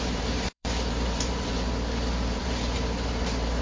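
Steady low background hum of room noise. It drops out to dead silence for an instant just under a second in.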